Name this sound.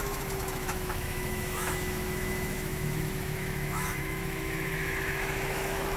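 truck engine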